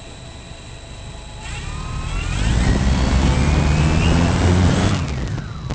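Quadcopter's electric motors and propellers spinning up with a rising whine, running loud for a few seconds, then winding down with a falling pitch. Near the end there is a short knock. Heard very close, from a camera mounted on the quadcopter.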